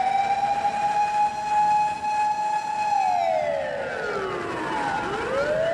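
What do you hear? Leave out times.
Chinese ambulance siren wailing.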